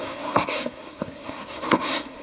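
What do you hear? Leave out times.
Kitchen knife cutting tomatoes on a wooden chopping board: a few soft slicing strokes.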